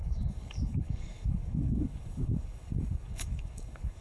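Wind rumbling on the microphone in gusts, then near the end a single sharp click of a sand wedge striking a golf ball on a short pitch shot from the fairway.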